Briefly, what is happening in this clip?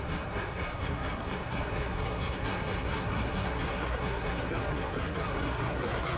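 Reading & Northern steam locomotive 425 working its train, its exhaust chuffing in a rapid, even beat with steam hiss.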